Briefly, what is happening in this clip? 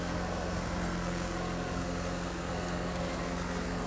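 Small wooden boat's motor running steadily at an even pitch, heard from on board.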